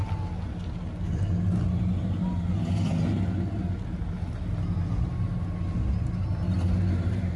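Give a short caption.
Pickup truck engine revving hard and held at high revs during a burnout, a steady low drone throughout.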